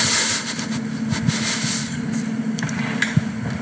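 Rustling and a few light clicks as an Ethernet patch cable is handled and unplugged from a network switch, over a steady low background hum.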